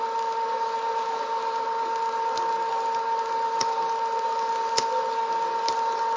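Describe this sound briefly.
A steady machine hum holding two constant tones, from an unseen appliance, runs under a few faint sharp clicks of a knife scoring a set nut-and-jaggery chikki slab in a steel plate.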